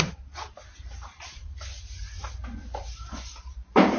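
A man's brief 'eh?' at the start, then quiet room noise: faint scattered voices in the room over a steady low hum.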